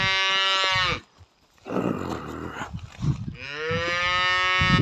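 Cattle mooing: two long, loud calls with a short breathy sound between them.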